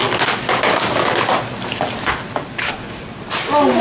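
Tissue paper and plastic gift wrapping rustling and crinkling in many short, irregular crackles as presents are unwrapped; a child's voice starts near the end.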